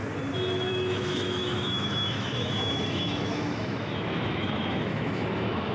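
Steady background street-traffic noise, with a faint high whine from about half a second in that lasts some three seconds.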